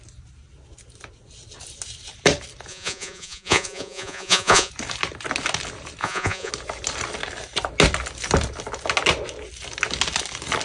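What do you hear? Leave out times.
Blocks of gym chalk being crushed and crumbled by hand.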